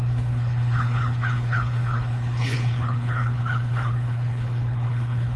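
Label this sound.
crow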